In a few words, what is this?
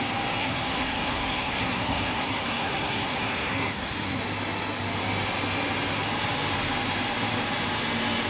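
food processor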